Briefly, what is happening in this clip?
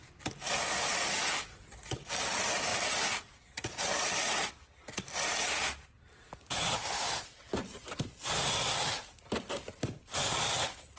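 Timber screed board being dragged back and forth across a loose sand bedding layer.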